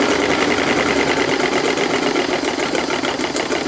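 Stuart Models triple expansion model steam engine running on live steam with a fast, even mechanical beat. It is running well now that the condensed water has cleared from the cylinders and been blown out to exhaust.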